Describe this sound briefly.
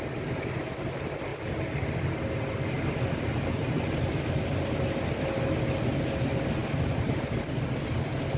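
Wind buffeting the microphone over the steady low rumble of a ship's engine under way.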